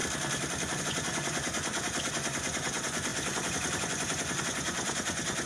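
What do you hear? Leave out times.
Multi-needle embroidery machine stitching at speed: a steady, rapid chatter of the needle going up and down through the fabric.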